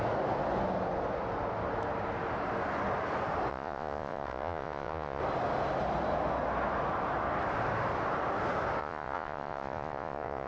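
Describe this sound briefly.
Continuous motorway traffic: heavy diesel lorries and cars passing at speed, a steady roar of tyres on the road surface with engine drone underneath. It swells and fades as each vehicle goes by.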